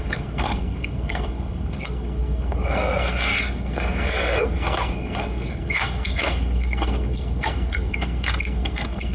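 A person chewing and crunching frozen Polapo ice slush squeezed from its tube: faint, irregular crisp crunches, denser between about two and a half and four and a half seconds in.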